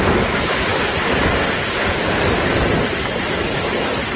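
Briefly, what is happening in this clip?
Heavy storm surf breaking and washing up a sandy beach.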